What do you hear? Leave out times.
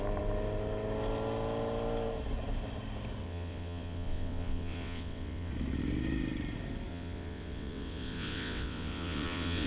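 Sportbike engine accelerating through the gears.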